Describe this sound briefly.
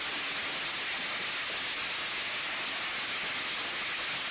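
Heavy hailstorm pelting down: a very loud, steady hiss with no break.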